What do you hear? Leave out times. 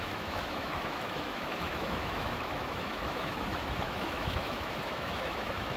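Shallow creek water rushing and burbling over rocks in a riffle: a steady, unbroken water noise.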